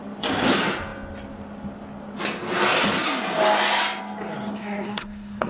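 Welded steel battery rack being handled: two loud scrapes of the steel frame against the workbench as it is lifted and turned, the second longer, followed by a few light knocks.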